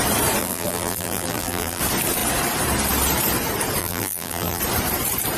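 Steady hiss and low hum of outdoor background noise on a police body-worn camera microphone, with traffic or a vehicle running in the background.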